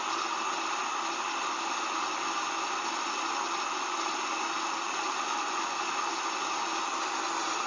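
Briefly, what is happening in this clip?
Waldner BioTech Single electric grain mill running steadily, grinding white rice into flour: an even, unbroken motor-and-grinding noise.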